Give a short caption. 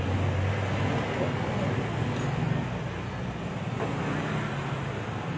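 Indistinct voices over a steady low rumble.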